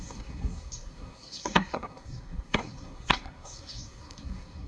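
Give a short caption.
Tools such as wire brushes and a flap disc being set down on a wooden slatted table, giving about five short sharp knocks.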